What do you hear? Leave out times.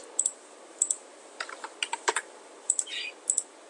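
Typing on a computer keyboard: irregular keystrokes in short runs of a few clicks, over a faint steady hiss.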